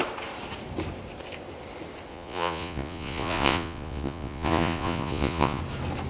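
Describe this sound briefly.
Nylon webbing straps of a padded kayak seat being handled and pulled through their buckles: faint rasping swishes.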